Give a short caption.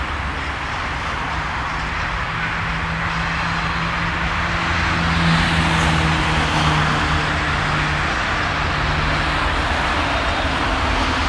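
Electroputere 060-DA diesel-electric locomotive with a Sulzer engine running under load as it hauls a freight train, with the wagon wheels rolling on the rails.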